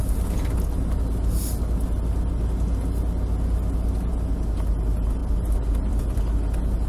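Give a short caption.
Motorhome cabin noise while driving: a steady low road-and-engine rumble.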